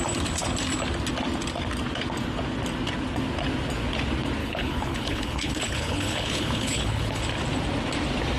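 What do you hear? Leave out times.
A carriage horse's hooves clip-clopping on an asphalt street, a quick run of sharp irregular strikes over a steady low rumble.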